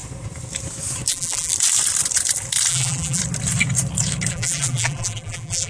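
Crunching of a crisp hard taco shell being bitten and chewed close to the microphone. The loudest crunches come in the first few seconds of the bite, then lighter crackles as the chewing goes on.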